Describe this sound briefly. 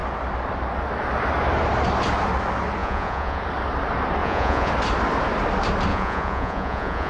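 Passing vehicles.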